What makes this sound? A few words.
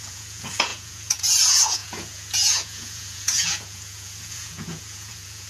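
spatula stirring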